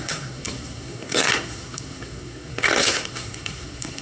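A deck of tarot cards being shuffled by hand: two short swishes about a second and a half apart, after a few light clicks of the cards.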